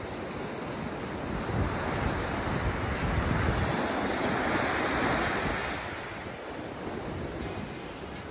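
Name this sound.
ocean surf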